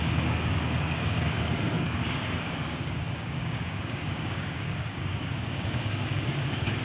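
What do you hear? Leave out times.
Steady engine and road noise of a vehicle riding through city streets, heard from on board: a continuous low rumble under a dense hiss.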